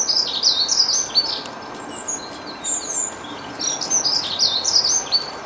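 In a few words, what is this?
songbird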